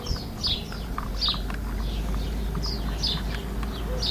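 Prairie dog calling: a steady series of short, high, downward-sweeping chirps, about two a second, the repeated alarm call of the colony. A single sharp click sounds near the end.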